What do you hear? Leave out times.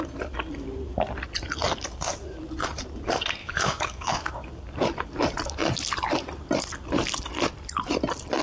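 Close-miked chewing of a hand-fed mouthful of rice and squid roast.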